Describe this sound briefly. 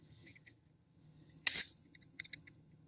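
Aluminium beer can being cracked open by its pull-tab.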